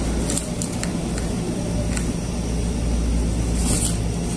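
Steady low background hum, with a few faint clicks and rustles from a telescopic fishing rod being handled in its fabric sleeve.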